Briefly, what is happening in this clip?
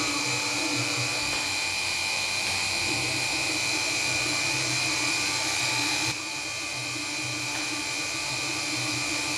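BF20 milling machine's spindle, driven by a 1 hp three-phase motor, running steadily while an end mill cuts an aluminium block: a continuous machining whine with a steady high tone.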